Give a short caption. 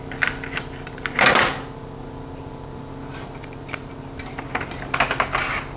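Scattered small clicks, taps and clatter of small metal hardware and tools being handled at a tabletop.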